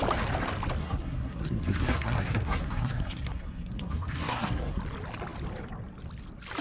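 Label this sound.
canoe paddle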